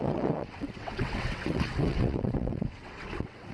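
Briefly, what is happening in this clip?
Wind buffeting the microphone in uneven gusts, over the wash of sea water around a sailboat under way.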